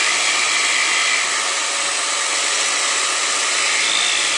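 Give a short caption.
Cordless drill running steadily with a small rotary carving burr in its chuck, the burr grinding into the wood of a hiking stick: a steady motor whine over a continuous hiss of cutting.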